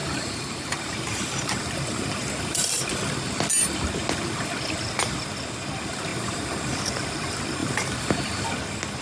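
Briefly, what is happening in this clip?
Metal pot and lid clinking a few times as they are handled on a wood-burning camp stove.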